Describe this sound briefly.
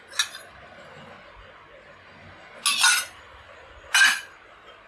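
Steel ladle stirring in a stainless-steel pot of milk that is curdling with lemon juice, scraping and clinking irregularly against the pot's side and bottom.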